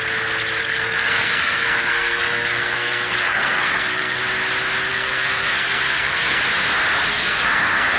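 Motorcycle engine running at a steady cruise, almost buried under loud, steady wind rush on an onboard microphone; its faint hum drifts a little in pitch with speed.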